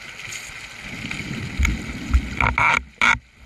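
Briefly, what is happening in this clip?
Scuba diver's regulator breathing, heard through the camera's underwater housing.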